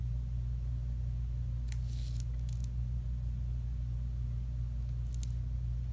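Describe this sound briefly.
A steady low hum throughout.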